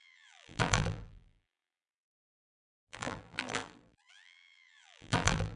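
Door creaking on its hinges with a squeal that rises and falls in pitch, ending in a heavy thud. After a pause come two sharp knocks, then the same creak and thud again.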